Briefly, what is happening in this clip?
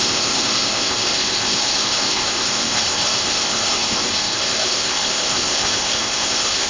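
Myford ML7 lathe running steadily while turning down the diameter of a steel shaft, the cutting tool taking a continuous cut. The sound is a constant, even machine noise with a steady hum.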